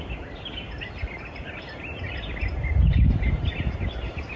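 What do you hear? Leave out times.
Many small birds chirping in quick, scattered calls, over irregular gusts of wind rumbling on the microphone.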